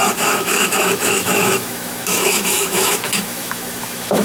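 Half-inch aluminum oxide stone rubbed in quick short passes along the edge of a Ruger Mark IV's metal disconnector bar, about four strokes a second in two runs, breaking the corner to take off the burr. A sharp knock near the end.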